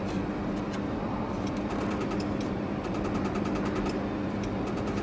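BHJ 300W pulsed laser welding machine firing on a stainless-steel seam: rapid trains of sharp clicks, one per laser pulse, about nine to ten a second at their fastest in the middle, over the machine's steady low hum.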